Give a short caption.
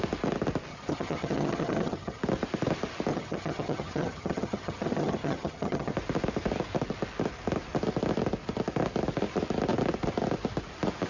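Daytime fireworks barrage.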